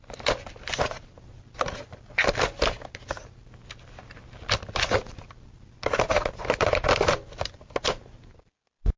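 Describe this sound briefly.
Irregular clusters of sharp mechanical clicks and rattles over a faint low hum.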